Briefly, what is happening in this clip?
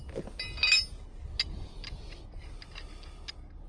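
Metal rigging hardware clinking and rattling as it is handled.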